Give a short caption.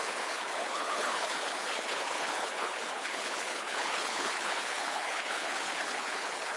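Shallow East Fork San Gabriel River rushing steadily over rocks, with occasional splashes from hikers' feet wading through the water.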